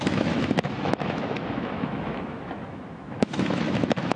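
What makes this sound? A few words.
firework cake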